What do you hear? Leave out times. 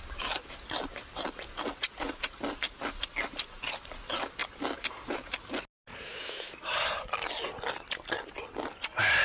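Close-up crunching and chewing of crisp raw plums and pickled vegetables.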